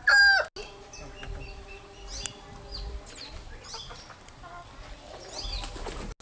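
A rooster crows for about a second, the call ending on a falling note. Faint scattered bird chirps follow.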